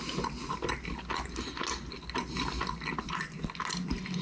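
A person chewing a mouthful of spinach and feta stone-baked pizza: faint, irregular crunchy clicks of chewing.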